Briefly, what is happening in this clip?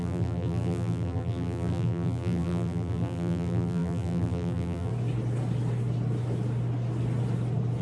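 A steady low hum, unchanging in pitch and level, with a faint hiss above it.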